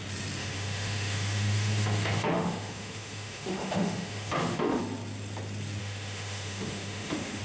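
Sausages sizzling steadily on a grill grate over high heat, with two pairs of sharp clicks, about two and four and a half seconds in, as they are turned with tongs.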